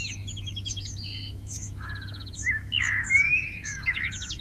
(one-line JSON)
{"title": "Dessau-Roßlau, Deutschland - Schrebergartenanlage | allotments", "date": "2013-06-14 20:03:00", "description": "Schrebergarten - Piepsen aus einen Nistkasten, Vogelgesang, Kirchenglocken, Motarradknattern vom Weitem | Allotment - peeps out a nest box, bird singing, ringing church bells, far away rattle of a motorcycle", "latitude": "51.85", "longitude": "12.25", "altitude": "59", "timezone": "Europe/Berlin"}